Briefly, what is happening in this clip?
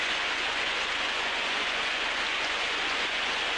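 A congregation praying aloud all at once: a steady wash of many overlapping voices with no single voice standing out.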